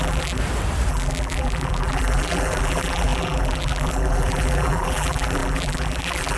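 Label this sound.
ocean waves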